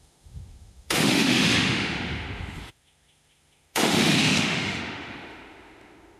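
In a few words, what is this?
rifle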